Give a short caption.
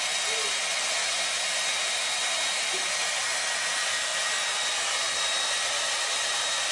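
Handheld hair dryer running steadily: a constant blowing hiss with a thin high whine from its motor.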